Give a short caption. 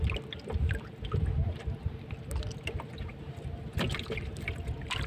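Sea water lapping and trickling against the hull of a small outrigger boat.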